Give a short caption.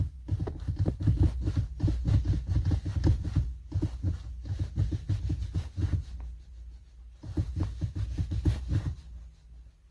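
Car pedals pumped fast by a booted foot and a socked foot: a quick, uneven run of dull thumps and knocks, broken by a few short pauses.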